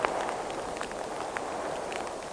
Hures-la-Parade, France - Wintry wind
A wintry wind in the firs. In the denuded lands, this morning is quite hostile.